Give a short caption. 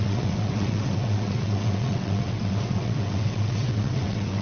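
Cut marker (chisel-tip marker) strokes on notebook paper as calligraphy letters are drawn.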